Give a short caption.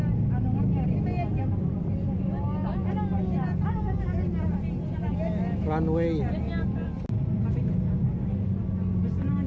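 A steady low engine drone from a motor vehicle on the way to the airport, with people's voices talking over it.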